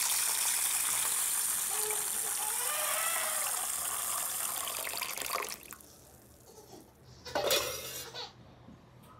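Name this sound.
water tap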